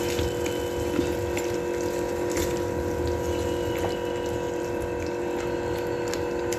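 Chicken curry cooking in its own juices in a nonstick pan, stirred with a silicone spatula: wet bubbling and soft scraping with faint clicks. A steady hum of several constant tones runs underneath.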